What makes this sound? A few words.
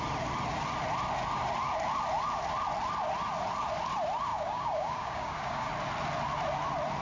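siren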